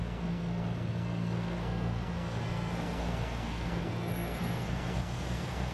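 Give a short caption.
Twin-engine propeller plane taxiing, its engines running with a steady drone.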